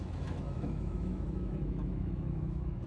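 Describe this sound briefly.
An engine running with a steady low rumble.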